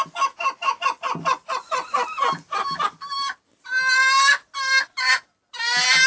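Chicken cackling: a rapid run of short clucks, about four a second, then several longer, drawn-out squawking calls over the last three seconds.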